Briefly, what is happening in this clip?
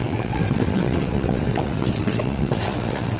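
Fireworks going off.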